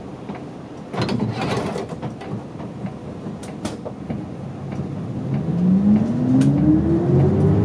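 City bus pulling away from a stop. A short burst of hiss comes about one and a half seconds in and a few clicks follow. Then the engine note rises steadily in pitch and gets louder as the bus accelerates, from about five and a half seconds in.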